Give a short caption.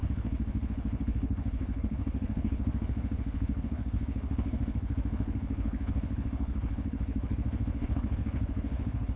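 Motorcycle engine idling steadily, with a single sharp click shortly before it revs up and pulls away.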